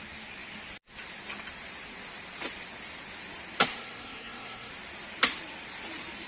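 A steady high-pitched insect drone, broken by sharp woody cracks as a person up a tree cuts or snaps its branches: a faint one, then two loud ones about a second and a half apart.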